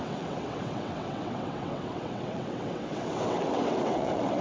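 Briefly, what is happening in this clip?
Rough-sea surf breaking onto a sandy beach, each wave rushing in and washing back.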